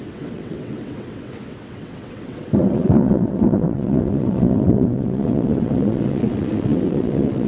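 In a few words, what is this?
thunder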